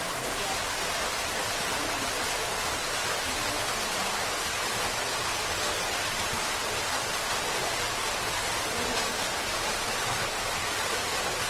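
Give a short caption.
Steady, even outdoor background hiss by a garden pond, with no distinct events.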